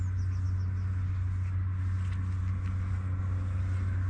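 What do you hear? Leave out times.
Steady low outdoor rumble with no clear source.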